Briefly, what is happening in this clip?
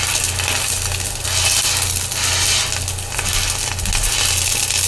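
Rice balls sizzling and crackling on a hot electric skillet, with a steady low electrical hum underneath.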